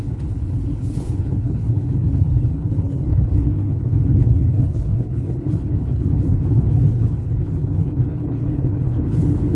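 Steady road and tyre rumble heard inside a car's cabin while driving at speed on a highway.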